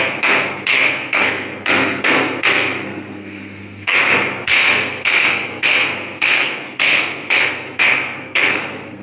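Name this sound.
hammer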